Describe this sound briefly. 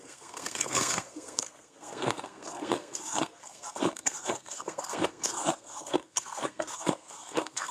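Biting and chewing a large block of white ice.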